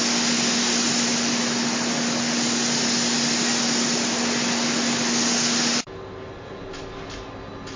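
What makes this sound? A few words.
machine hiss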